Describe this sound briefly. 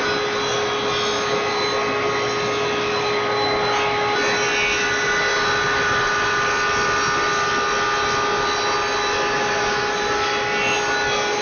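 Table saw running with its blade cutting into the edge of a walnut disc as the disc is turned against it.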